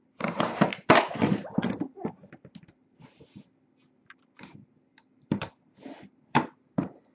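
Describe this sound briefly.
Hands opening a small aluminium briefcase-style card box and handling hard plastic card holders: a string of clicks, knocks and thunks from the case's latches and lid and the cases being set down on a wooden table.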